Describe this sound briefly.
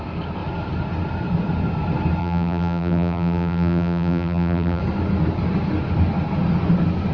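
Inside a Kawasaki-built SMRT C751B metro train running on the track: a loud rumble of wheels on rail, with the electric traction motors' whine slowly falling in pitch as the train slows.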